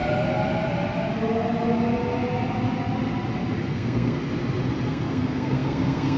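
Sydney Trains Waratah Series 2 double-deck electric train accelerating away from the platform: a steady rumble of wheels on rail under an electric traction whine that slowly rises in pitch.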